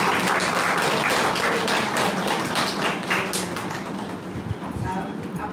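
Audience applause, a dense patter of hand claps that is loudest at the start and dies away after about four seconds. Voices murmur near the end.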